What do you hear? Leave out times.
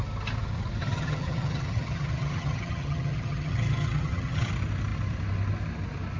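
Tractor diesel engine running steadily while hauling a loaded trolley, a continuous low, loud drone.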